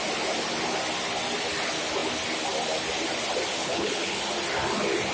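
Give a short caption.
Motorcycle engines running at speed around the wooden wall of a well-of-death drum, a loud, steady, dense drone with no let-up.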